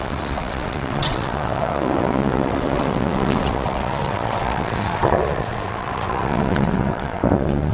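Steady rumble of traffic on the bridge overhead, swelling twice as vehicles pass. A few short knocks and rustles come from freshly caught jack being handled and dropped into a plastic bag.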